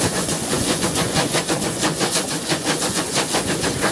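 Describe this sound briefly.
GWR 0-6-0 pannier tank steam locomotive hauling the train on the move, heard from the coach right behind it: steady rapid chuffing and the clatter of wheels on the rails, with wind buffeting the microphone.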